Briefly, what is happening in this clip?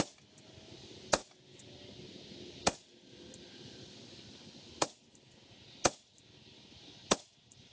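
.22LR shots from a 10/22 rifle with a Kidd barrel, each a sharp crack.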